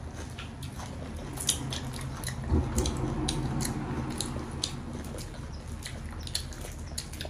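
Close-up eating sounds: chewing and biting into steamed shrimp, with the small clicks and crackles of shrimp shells being pulled apart by gloved fingers. A faint low steady hum runs underneath.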